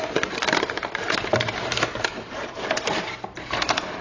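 Cardboard box and its plastic tray being handled and opened: an irregular run of close rustles, scrapes and crackles.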